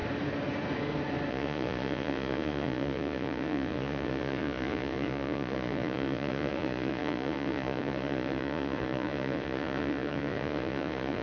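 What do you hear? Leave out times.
Container cars of a double-stack intermodal freight train rolling past on a curve: a continuous steady rumble of wheels on rail with a held, steady squealing tone.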